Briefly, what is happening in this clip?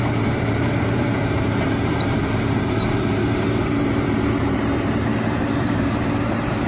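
Crawler dozer's diesel engine running steadily under load as it pushes dirt and rock down a slope.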